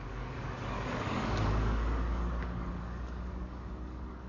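Something fast passing close by: a rushing whoosh that swells to a peak about one and a half seconds in, then fades away, over a steady low hum.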